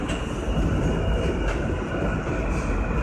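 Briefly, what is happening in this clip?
R160A subway train running at speed: a steady rumble of wheels on rail, with a faint high steady whine and scattered sharp clicks.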